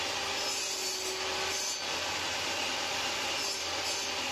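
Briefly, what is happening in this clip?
Table saw running.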